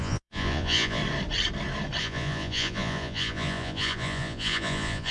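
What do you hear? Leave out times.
Continuous rasping and scraping on wood in many quick strokes.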